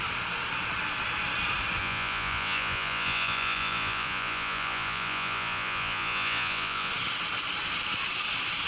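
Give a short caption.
Fire hose spraying water on a burnt-out bus.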